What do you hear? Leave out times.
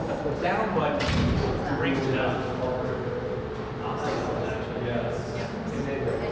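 Indistinct talking in a large room.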